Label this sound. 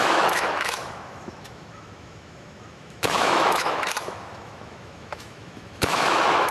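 rifle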